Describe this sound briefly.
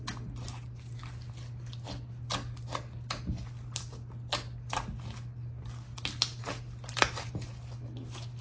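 White slime being folded and squeezed by hand.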